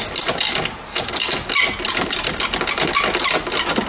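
Ratchet spanner clicking in quick, uneven runs of short strokes, slowly undoing a stubborn nut behind a classic Mini's dashboard.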